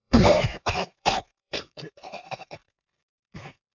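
A man's voice coughing and hacking: one heavy cough, then a run of shorter coughs that come quicker and fainter, ending with a small one near the end.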